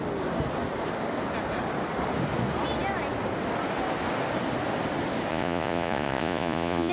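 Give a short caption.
Ocean surf breaking and washing up the sand, a steady rush.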